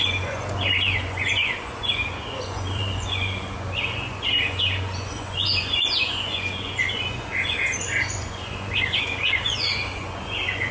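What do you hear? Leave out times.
Small songbirds chirping in quick twittering clusters, with a few thin rising notes, over a steady low hum.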